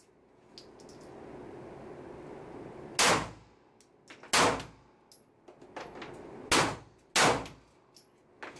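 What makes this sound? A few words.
pistol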